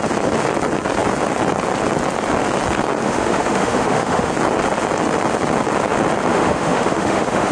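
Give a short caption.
Heavy rain pouring down in a steady, dense hiss that does not let up.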